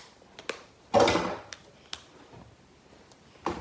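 Hand-kneaded slime: faint sticky clicks and pops as it is pressed and pulled, with one louder half-second noise about a second in.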